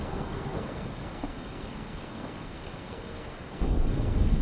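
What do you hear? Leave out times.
Steady rain with thunder.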